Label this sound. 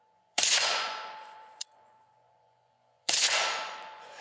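rifle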